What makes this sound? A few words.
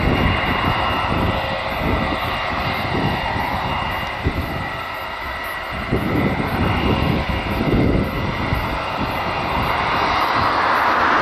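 airliner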